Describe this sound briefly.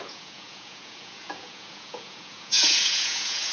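Beaten egg sizzling in a hot F4 Blue Diamond non-stick wok pan.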